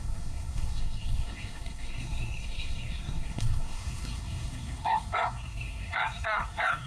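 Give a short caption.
Rio Grande wild turkey toms gobbling.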